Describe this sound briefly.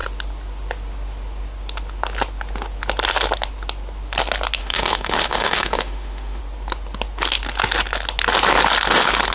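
Clear plastic packaging bag crinkling and crackling in the hands as it is handled and opened to take out a squishy toy.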